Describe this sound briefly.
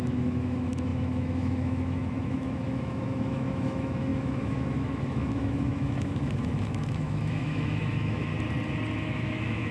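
Passenger coach's engine and road noise heard inside the cabin, a steady low drone.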